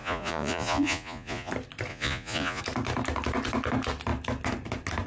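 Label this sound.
spoon stirring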